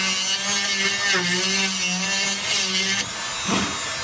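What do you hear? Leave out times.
Handheld power tool cutting into fiberglass, its motor whine wavering and dipping in pitch under load over a harsh cutting hiss.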